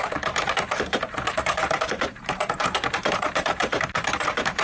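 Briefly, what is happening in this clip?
Fast touch-typing on a 1991 Chicony 5182 keyboard with clicky MX-compatible Futaba switches in a plate mount and thin ABS keycaps.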